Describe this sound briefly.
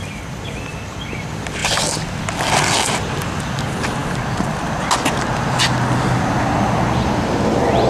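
Outdoor background noise with a basketball striking hard.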